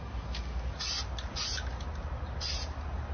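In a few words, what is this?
spray can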